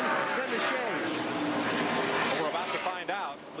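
Indistinct voices talking over the steady drone of stock-car engines on track.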